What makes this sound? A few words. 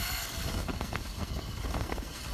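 electric motor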